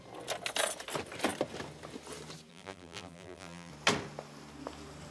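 Small clicks and rattles of handling inside a car, then a car door shutting with one sharp thump about three and a half seconds in, over the low steady hum of the car's idling engine.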